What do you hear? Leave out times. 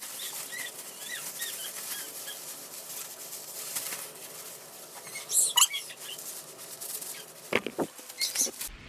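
Rustling and crinkling of a thin windbreaker jacket as it is pulled on and the hood is adjusted, with scattered sharp crackles.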